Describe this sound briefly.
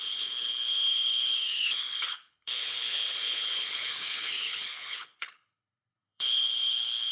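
A run of sharp, irregular plastic clicks and knocks as a Worx Pegasus folding work table is unfolded and locked open.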